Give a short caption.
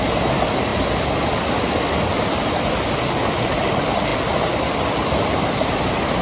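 Stream water pouring over a low concrete weir and churning white over the rocks below: a steady rush of water.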